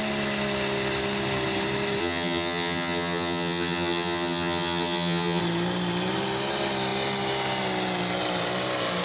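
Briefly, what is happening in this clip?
Light limited super stock pulling tractor's engine running flat out under the load of the weight sled.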